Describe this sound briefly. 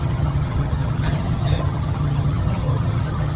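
Cab interior of a 2006 IC CE300 school bus under way: its International DT466E diesel engine runs with a steady low drone over road noise.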